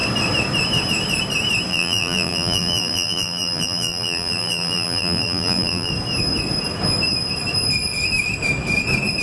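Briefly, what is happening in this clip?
Siemens Vectron electric locomotive approaching and passing with a freight train of flat wagons.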